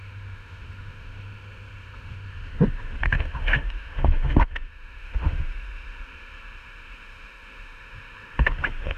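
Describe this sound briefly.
Sound recorded underwater.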